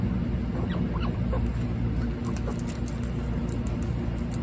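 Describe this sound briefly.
Eastern gray squirrels nibbling a leafy twig: scattered small clicks and ticks of chewing and leaf handling, over a steady low hum.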